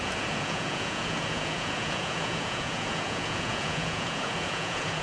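Steady background noise of an Airbus A320 flight deck: an even rushing sound with a faint low hum underneath.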